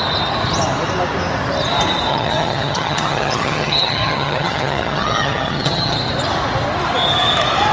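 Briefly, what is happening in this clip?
Steady chatter of many voices echoing in a huge hall of volleyball courts, with sharp thuds of volleyballs being hit during a rally and several short, distant referee whistles from the surrounding courts.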